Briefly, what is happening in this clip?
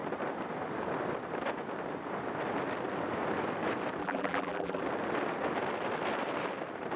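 Steady rushing road and wind noise of a vehicle driving along, with wind buffeting the microphone.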